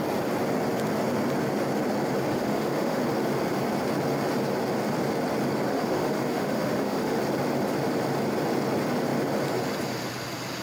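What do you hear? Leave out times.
Steady cabin noise of a Boeing 787-9 airliner in flight.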